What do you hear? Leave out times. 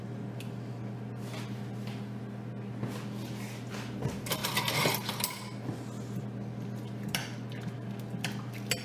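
Metal spoon clinking against a stainless steel saucepan while potatoes in stock and butter are basted.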